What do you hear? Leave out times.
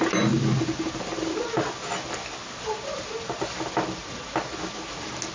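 Hands handling a cheap plastic clamp terminal connector and a lamp cable's stripped wire, pushing the wire in and pressing the plastic clamp shut. These make scattered small plastic clicks and rustles.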